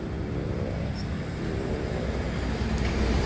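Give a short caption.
A city bus running past at street level, its engine and road noise growing steadily louder.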